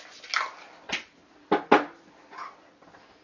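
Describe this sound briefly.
Scattered knocks, clicks and rustles of things being handled and set down in a small room.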